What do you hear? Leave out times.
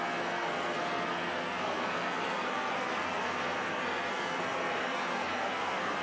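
Steady drone of idling diesel engines from stationary 14 series coach trains.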